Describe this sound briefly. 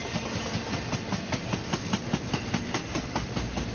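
Intermodal freight cars rolling slowly past, their wheels clicking over rail joints in an irregular clatter over a steady rumble.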